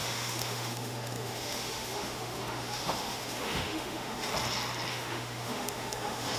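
Croissant dough sizzling on the hot plates of a waffle iron, a steady hiss over a low hum, with a few sharp clicks as metal tongs press it flat against the grid.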